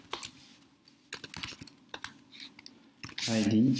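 Computer keyboard typing: a few separate keystrokes, a lull of about half a second, then a quicker run of keys.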